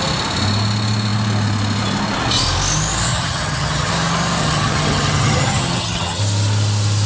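A fire engine's diesel engine pulls away and accelerates, its pitch stepping up and down as it works through the gears. A thin high whine rises steeply in pitch about two and a half seconds in, and another rises near six seconds and then holds steady.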